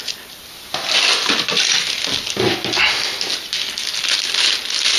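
Small zip-lock plastic bags crinkling in irregular bursts as they are handled, starting about a second in.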